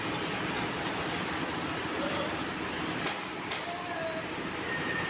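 Coach bus's diesel engine running steadily close by, back in running order after repair work in the engine bay. Two short knocks come about three seconds in.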